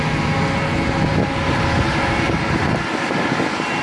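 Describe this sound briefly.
Doosan crawler excavator's diesel engine running under load.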